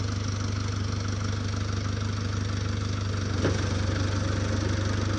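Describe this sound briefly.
BAW Fenix dump truck's diesel engine idling steadily.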